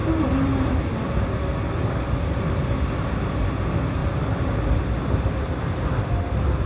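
Running noise inside a Yui Rail monorail car in motion: a steady rumble of the rubber tyres on the guideway beam under a steady hum. A short low tone slides down about half a second in.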